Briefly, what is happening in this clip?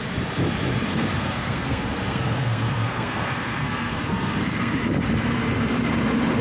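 Road traffic passing close by.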